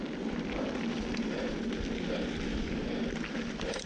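Mountain bike tyres rolling fast over a dirt and grit trail, a steady crackling crunch, with a few sharp rattling knocks from the bike near the end.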